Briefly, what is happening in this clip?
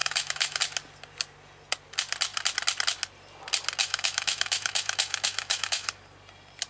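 Plastic M9 airsoft gas pistol clicking fast as it is worked by hand.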